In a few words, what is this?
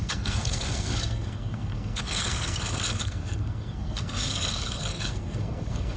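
garden rake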